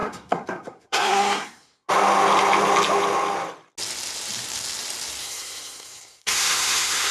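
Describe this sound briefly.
Rapid knife chopping on a wooden board, mincing raw meat.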